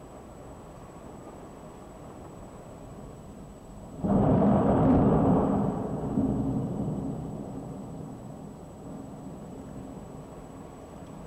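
A thunderclap about four seconds in: it starts suddenly, peaks within a second, then rumbles on and fades away over about four seconds.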